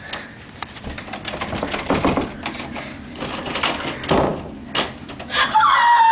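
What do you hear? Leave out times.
Several knocks on a wooden door, spaced out.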